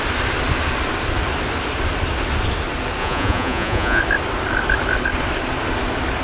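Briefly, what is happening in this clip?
A convoy of farm tractors driving past, their diesel engines making a steady, continuous drone.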